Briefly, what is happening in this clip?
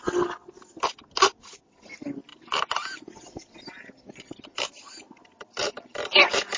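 Cordless drill driver backing screws out of a 40 cm woofer's mounting rim, in short irregular bursts of drilling and scraping with scattered sharp clicks.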